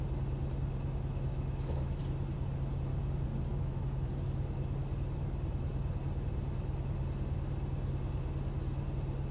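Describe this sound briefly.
Hino Rainbow medium-size bus's diesel engine idling steadily while the bus stands still.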